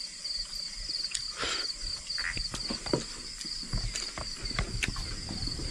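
Night insects chirping in a steady, rapidly pulsing high-pitched trill, with a few scattered clicks and knocks over it.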